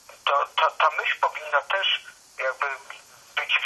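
A person talking over a telephone line, the voice thin and narrow with no low end.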